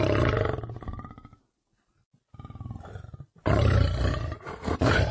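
Lion roaring. A loud roar comes right at the start and fades over about a second and a half. Softer grunts follow, then a second loud roar about halfway through, with a further loud burst about a second later.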